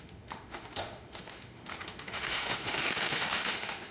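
Crinkling and rustling of a bag of soup toppings being handled: a few faint ticks at first, then dense crinkling from about halfway, loudest about three seconds in.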